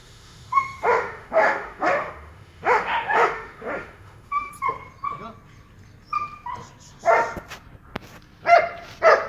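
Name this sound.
dog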